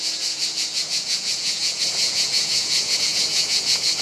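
Crickets chirping: a rapid, even, high-pitched pulsing trill.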